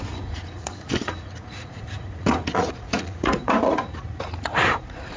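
Packing noise as a glass-topped induction cooktop is pulled out of its polystyrene foam end-pieces and handled: a string of short, irregular knocks and scrapes.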